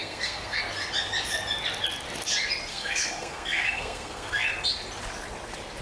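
Small birds chirping in short, bright notes repeated several times a second, over a steady low hum.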